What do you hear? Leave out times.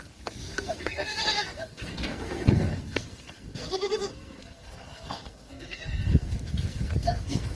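Osmanabadi goats and kids bleating faintly several times, with quavering calls.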